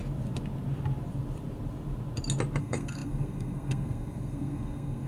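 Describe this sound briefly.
Glass dip pen nib scratching faintly on paper as an ink swatch is drawn.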